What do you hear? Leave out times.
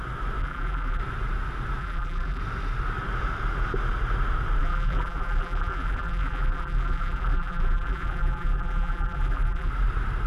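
Wind rushing over the camera's microphone in paraglider flight.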